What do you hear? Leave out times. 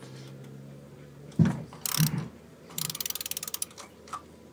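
Hand socket ratchet clicking as a fuel rail bolt is backed out.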